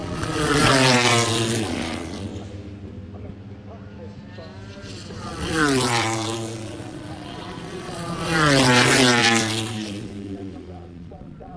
moto grand prix free practice one ... maggotts ... dpa 4060s to MixPre3 ...
Towcester, UK, 27 August 2021, 09:55